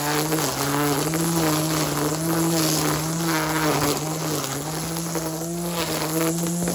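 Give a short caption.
Hart 40-volt cordless string trimmer's electric motor running at speed with a steady whine.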